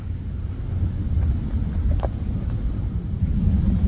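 Low, steady rumbling noise on the microphone, with a few faint clicks about two seconds in.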